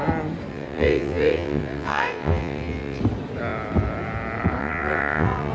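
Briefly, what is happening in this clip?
Stepping: feet stomping and hands clapping on a hard arena floor, mixed with shouting voices and crowd noise.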